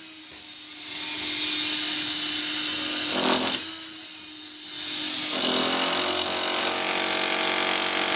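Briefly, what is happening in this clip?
Electric demolition hammer chiselling into a reinforced concrete wall, running steadily.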